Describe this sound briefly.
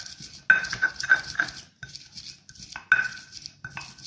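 Stone pestle grinding chilies, shallots and garlic against a stone mortar (ulekan on cobek), pushed hard to make a fine spice paste.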